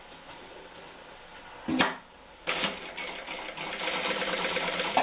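A sewing machine running a short burst of stitches, starting about two and a half seconds in and stopping shortly before the end, as a stitch-in-the-ditch line is sewn along a patchwork seam junction. A single sharp knock comes a little before the machine starts.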